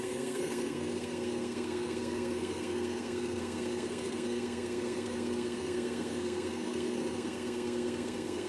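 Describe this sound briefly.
Work Sharp belt sharpener's motor running steadily while the paper-cutter blade is laid flat on the belt to knock the burr off.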